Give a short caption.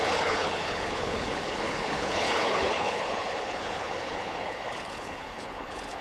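Class 60 diesel-electric locomotive rumbling as it runs light engine.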